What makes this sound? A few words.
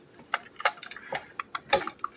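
toy train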